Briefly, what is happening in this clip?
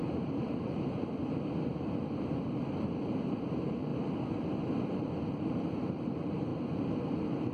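Steady cabin noise inside an Airbus A320 in flight: the constant drone of the jet engines and the air rushing past the fuselage, heard from a window seat, unchanging throughout.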